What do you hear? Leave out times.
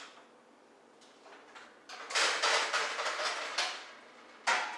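Oven door of an electric range opening.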